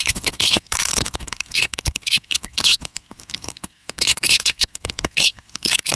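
Rapid runs of detent clicks from rotary switches being turned by hand: first the range selector of a Soviet Ц4315 analogue multimeter, then the stepped dials of a decade resistance box.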